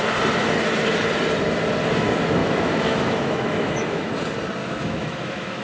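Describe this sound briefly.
John Deere R4045 self-propelled sprayer driving past across a field, its engine and drivetrain running loud and steady.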